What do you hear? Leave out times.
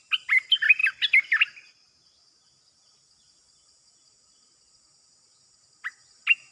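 A bulbul.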